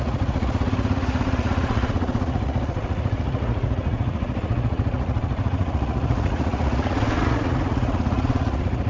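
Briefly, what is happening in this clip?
Single-cylinder engine of a Yamaha Raptor 700R sport quad fitted with an aftermarket Monster exhaust, running under way on a dirt trail. The pitch rises and falls several times as the throttle is opened and closed.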